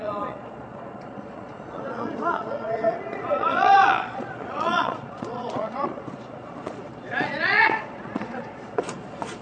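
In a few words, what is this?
crowd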